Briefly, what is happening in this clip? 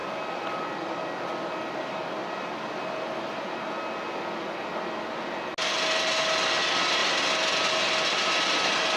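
Steady airport-terminal background noise.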